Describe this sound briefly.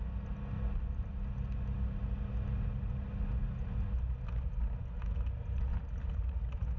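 A vehicle driving on a gravel road, heard from inside the cab: a steady low rumble of engine and tyres with a few faint clicks.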